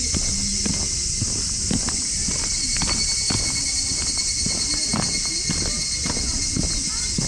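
Footsteps on asphalt at a walking pace, a run of short sharp steps, over a steady high-pitched insect chorus from the surrounding trees.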